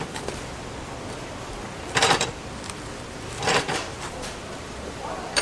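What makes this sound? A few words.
knocks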